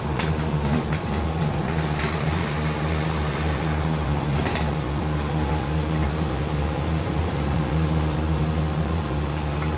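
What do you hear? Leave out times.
Service bus under way, heard from inside the passenger saloon: a steady low engine drone with road noise, and a few sharp clicks and knocks from time to time.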